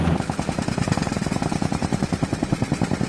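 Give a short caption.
Diesel engine of heavy construction equipment running steadily and slowly growing louder.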